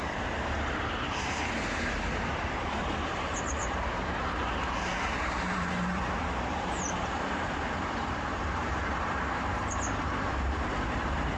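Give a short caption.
Riverside street ambience: steady low traffic rumble from the road.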